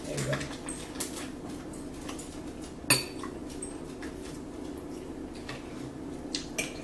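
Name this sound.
cutlery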